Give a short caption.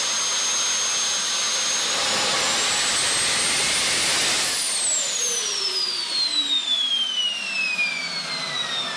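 Homemade gas turbine engine running with a steady high-pitched whine.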